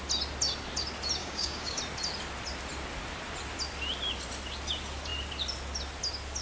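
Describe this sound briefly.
Wind buffeting the microphone in an open field, with a small songbird chirping in quick runs of short, high notes.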